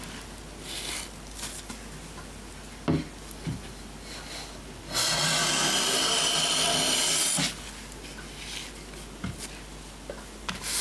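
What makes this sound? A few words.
hand plane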